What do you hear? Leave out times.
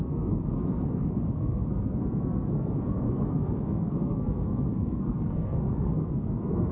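Steady wind buffeting the microphone and road rumble from a scooter riding along a paved road.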